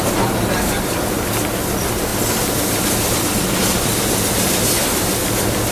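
WDM3 diesel-electric locomotive running at speed, its engine drone heard from the cab together with wheel and rail noise, with a few faint clicks over the rails.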